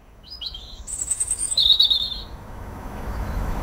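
Small birds chirping outdoors: a short high call about half a second in, then a higher trill and a lower twittering phrase that die away by about halfway through.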